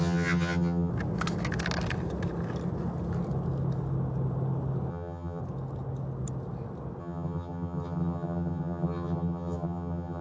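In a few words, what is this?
plastic packaging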